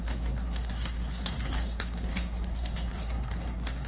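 Small clear plastic jewellery bag crinkling as it is handled and opened: a run of many short crackles, over a steady low hum.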